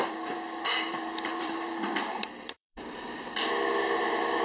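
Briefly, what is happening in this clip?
Easton XL1 BBCOR baseball bat hitting baseballs.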